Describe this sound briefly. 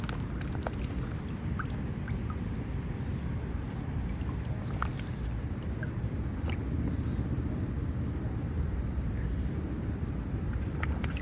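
Juvenile mute swan dabbling its bill at the water surface, making small scattered splashes and clicks, over a steady outdoor rumble and a steady high-pitched buzz.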